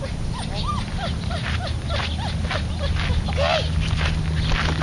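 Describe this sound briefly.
Norwegian elkhound whining.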